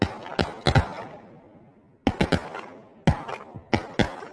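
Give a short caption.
Shotguns fired at a flock of cranes.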